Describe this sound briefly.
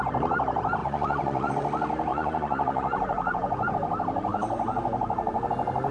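Vehicle sirens of a motorcade.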